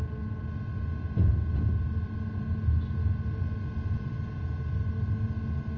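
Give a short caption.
Cab interior of a BB 27000 electric locomotive under way: a steady low rumble with constant steady whining tones from the locomotive's equipment, and a few faint clicks.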